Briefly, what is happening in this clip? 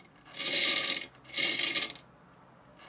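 Tic Tac mints rattling and clattering in the turning plastic drum of a toy washing machine.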